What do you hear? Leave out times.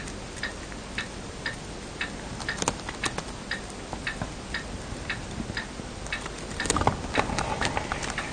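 Chinese dwarf hamster nibbling a green leaf.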